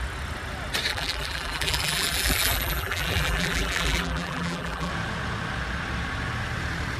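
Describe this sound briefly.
Urban street traffic, cars and motor vehicles running by.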